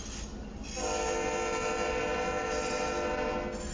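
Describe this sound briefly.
BNSF diesel freight locomotives rumbling past.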